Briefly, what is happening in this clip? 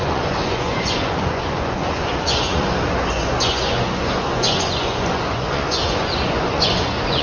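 Small birds chirping on and off, short high calls scattered irregularly over a steady background noise.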